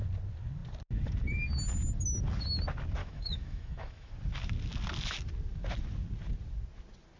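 Wind rumbling and buffeting on the microphone. Small birds chirp several times about one and a half to three and a half seconds in, and there is a sharper knock about halfway through. The sound cuts out for an instant at about a second and a half.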